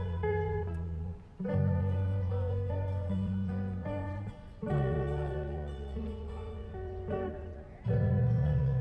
Forgetful Busker, Bethesda Fountain, Central Park, New York, USA - Busker
At The Bethesda Fountain while we munch our lunch this busker seems oblivious that his microphone is unplugged. The crowd don't mind and help him out.
MixPre 3 with 2 x Beyer Lavaliers.
United States